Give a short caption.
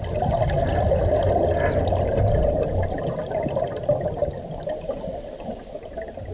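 Scuba regulator breathing heard underwater.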